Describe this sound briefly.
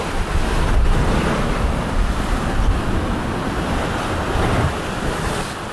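Open-ocean waves and water rushing along a sailing trimaran's hulls.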